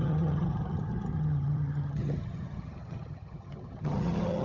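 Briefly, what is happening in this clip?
Ferrari sports car engines accelerating hard from a standstill in a string of short clips, the engine pitch climbing.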